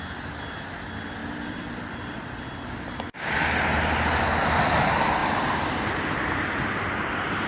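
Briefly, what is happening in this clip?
Road traffic noise.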